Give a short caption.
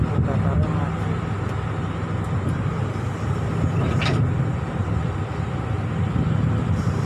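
Steady low rumble of diesel railway engines running at a station stop.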